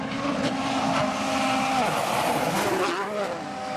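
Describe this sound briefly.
Volkswagen Polo R WRC rally car's 1.6-litre turbocharged four-cylinder engine revving hard as the car passes on gravel, the pitch climbing and dropping through gear changes.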